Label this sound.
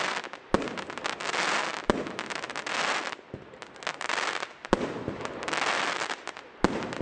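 firework battery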